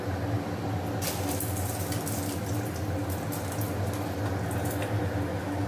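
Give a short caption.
Perforated steel skimmer clinking and scraping against a stainless steel kadai, many short metallic clicks, over the steady sizzle of egg-dipped bread slices deep-frying in hot oil.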